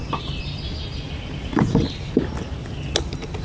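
A few sharp plastic clicks, about one and a half, two and two and a half seconds in, as the quick-release top of a GoPro-style action-camera mount is unclipped from its base. Under them is a quiet outdoor background with faint birdsong.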